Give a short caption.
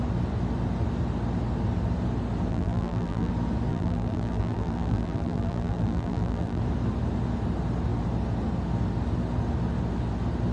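A running fan: a steady low hum with an even hiss that does not change.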